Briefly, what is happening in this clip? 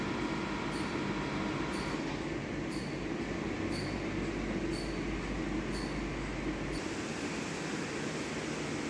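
EVO 360 Softline automatic car wash heard from inside the car: soft brushes and water spray working over the bodywork as a loud, steady wash noise.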